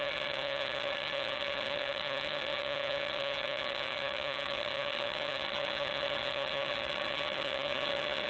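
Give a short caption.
Electric motor of a foam RC F-18 jet, running on a 4-cell pack at about 900 W, whining steadily in flight over rushing wind, as heard from the onboard camera.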